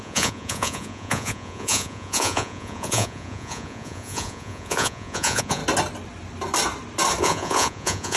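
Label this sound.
cans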